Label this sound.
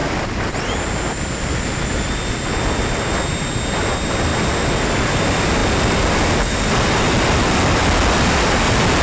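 wind noise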